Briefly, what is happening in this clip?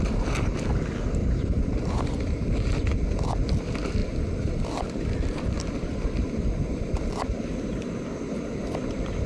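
Wind buffeting the microphone outdoors, a steady low rumble, with a few brief sharp high squeaks or ticks scattered through it.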